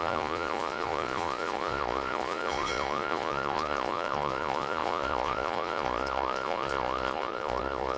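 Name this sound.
siren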